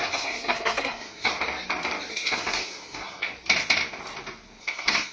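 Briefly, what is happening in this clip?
Several people talking at once, mixed with irregular clinking and clacking of hard objects.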